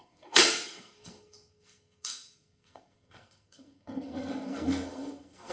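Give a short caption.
A sharp metallic clunk.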